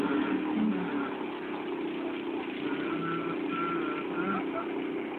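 Steady road traffic noise with engines running, starting abruptly and holding at an even level, with scattered bits of distant voices over it.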